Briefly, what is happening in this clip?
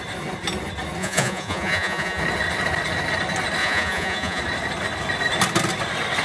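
Belt-driven metalworking lathes running, a steady mechanical drone of motors, belts and spinning chucks, with a few sharp metallic clanks.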